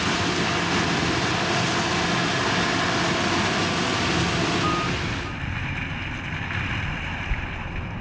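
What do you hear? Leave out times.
Vermeer FT300 tracked forestry tractor running, its front mulching head shredding brush and saplings, heard as a steady rushing noise.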